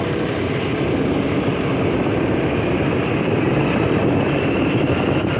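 A motorbike running along a road, heard from on the bike: a steady mix of engine noise and wind rushing over the microphone.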